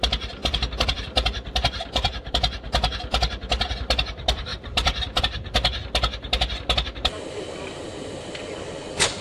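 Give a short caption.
McCormick-Deering steel-wheeled tractor engine being started: a few clanks while it is turned over by hand.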